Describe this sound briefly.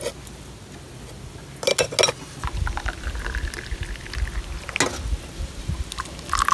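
A few sharp clinks of dishes and utensils.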